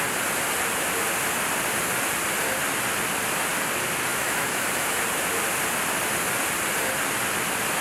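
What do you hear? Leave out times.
Steady, loud rushing air noise of an automotive paint shop.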